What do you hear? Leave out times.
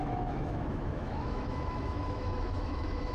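A train going past and fading into the distance.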